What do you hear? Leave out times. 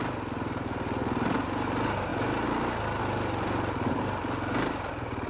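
KTM 530 EXC single-cylinder four-stroke dirt bike engine running continuously.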